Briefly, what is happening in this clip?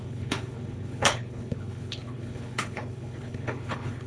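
Sharp, scattered plastic clicks and ticks.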